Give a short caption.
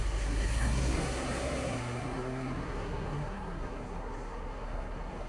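Car pulling away.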